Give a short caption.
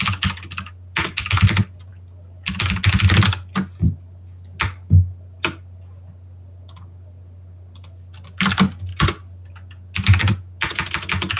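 Typing on a computer keyboard: quick bursts of keystrokes.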